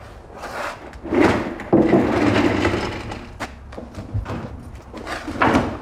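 Rustling and handling sounds of a man getting up from an office chair, stepping on a concrete floor and pulling a leather jacket off a hanger, with the longest, loudest rustle about one and a half seconds in and a shorter one about five and a half seconds in.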